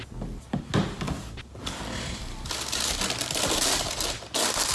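Paper packaging being handled: a knock of cardboard about a second in, then tissue paper in a shoebox rustling and crinkling, with a second burst near the end.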